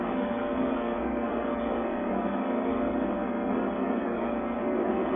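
Steady hiss with a low hum and a faint, thin steady tone; a second, lower tone joins about four and a half seconds in.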